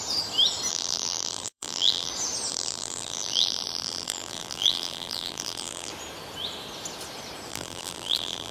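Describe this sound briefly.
Small songbirds chirping.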